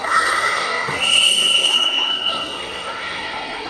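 Children's voices shouting in an echoing sports hall during a netball game, with one shrill high note held for about a second and a single thud just before it.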